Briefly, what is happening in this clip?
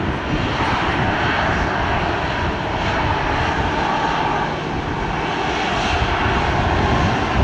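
Ryanair Boeing 737-800's twin CFM56 jet engines running at low power as the airliner taxis along the runway.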